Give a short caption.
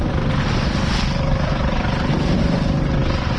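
Small outboard motor on a fishing kayak running steadily as the kayak travels over choppy sea, with wind buffeting the microphone.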